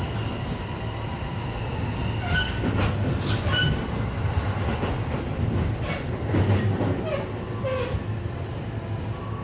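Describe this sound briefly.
Running noise heard inside a JR East E531 series electric commuter train car: a steady rumble from wheels and motors, with faint tones and the irregular clack of wheels passing over rail joints.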